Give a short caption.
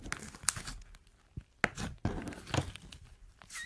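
Clear slime mixed with foam balls and small beads being squeezed, pressed and stretched by hand, giving irregular sticky pops, clicks and crackles as it is worked.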